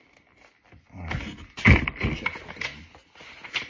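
Handling noise: a thump about two seconds in, with rustling and clicking around it as the bottle is set down and a paper instruction booklet is picked up and opened.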